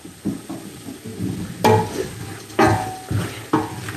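Soft sizzle of onions and cornstarch cooking in a stainless steel stockpot, with three sharp clanks of metal against the pot about a second apart from about two seconds in.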